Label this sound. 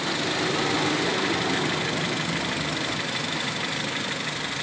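car engine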